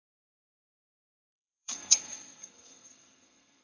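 Two sharp clicks about a quarter second apart, the second louder, followed by a brief fading rattle.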